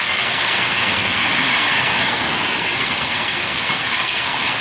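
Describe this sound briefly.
Passing express train.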